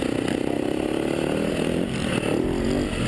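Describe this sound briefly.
Dirt bike engine heard from the bike's own onboard camera while riding, its pitch climbing as the throttle opens, dropping back.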